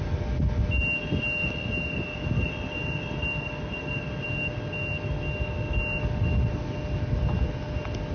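Sydney suburban electric train running through the station with a low, uneven rumble and a steady high-pitched squeal, which starts about a second in and stops near the end.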